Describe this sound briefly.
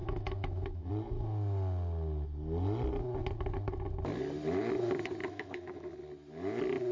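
Resonator-deleted Audi S3 8V facelift's 2.0 TFSI turbo four-cylinder being revved repeatedly while stationary, in Dynamic mode.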